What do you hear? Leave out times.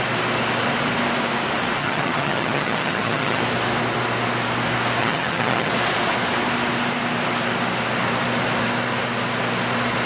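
Hydroelectric turbine-generator running: a steady low hum under an even rushing noise.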